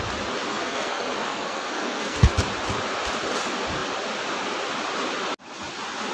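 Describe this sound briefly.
Steady background hiss of room noise.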